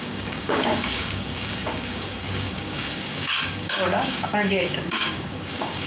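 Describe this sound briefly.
A spoon stirring and mashing potato masala in a nonstick frying pan, scraping and knocking against the pan several times, over a steady light sizzle of the frying mixture.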